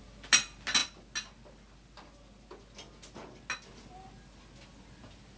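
A spoon clicking and scraping against a plastic bowl and a plate as rice is scooped out and served: a string of sharp clicks, the loudest about half a second in, with several more over the next three seconds.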